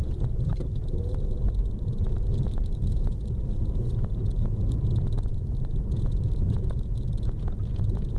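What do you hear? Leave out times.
Renault Mégane RS's turbocharged four-cylinder engine pulling steadily uphill, with the tyres rumbling over packed snow, heard from inside the cabin. Faint small clicks are scattered throughout.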